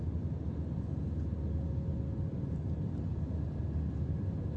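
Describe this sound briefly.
Jet airliner in flight heard from inside the cabin beside the wing: a steady, loud low rumble of the engines and rushing air, with a faint steady hum above it.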